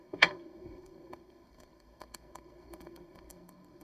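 Fingers working a wax-coated wool ear, giving faint scattered ticks and rustles, with one sharper click about half a second in.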